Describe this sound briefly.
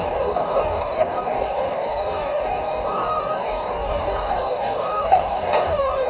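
Steady outdoor background noise with a faint beep at one pitch, repeating at short, even intervals like a reversing-vehicle alarm.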